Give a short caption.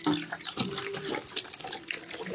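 Water splashing and squelching in a stainless steel sink as hands knead and wash raw pig lungs. The wet slaps and sloshes come irregularly throughout.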